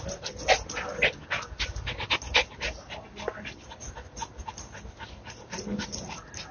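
A shaggy dog panting faintly, quick short breaths about three or four a second.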